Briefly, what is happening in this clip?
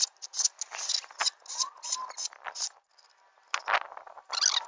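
Hand ratchet clicking in quick clusters as the valve cover bolts are run down and tightened.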